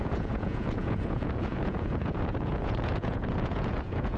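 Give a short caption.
Can-Am Maverick X3 side-by-side running along a dirt trail, its turbocharged three-cylinder engine droning steadily under wind buffeting the microphone.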